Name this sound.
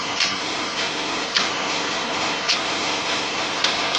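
frying oil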